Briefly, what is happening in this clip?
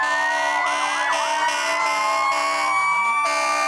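Several emergency vehicle sirens from passing fire trucks and a police vehicle wail at once, their pitches rising and falling out of step with each other.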